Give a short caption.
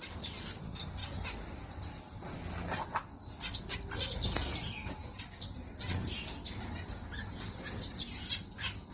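A flock of small cage finches, zebra finches among them, chirping with many short, high calls, mixed with the flutter of wings as birds fly about.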